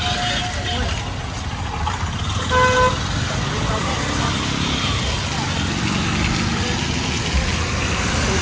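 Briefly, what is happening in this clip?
Road traffic in a jam.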